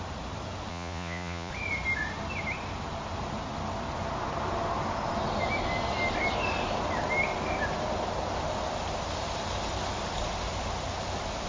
Soundscapes > Nature
forest birds Axelfors
nature soundscape original recording, birds chirping in the afternoon under setting sun in Summer Solstice in the forest close to motorway, Axelfors, Scandinavia
afternoon, ambience, ambient, Axelfors, birds, field-recording, forest, nature, scandinavia, soundscape, village, wilderness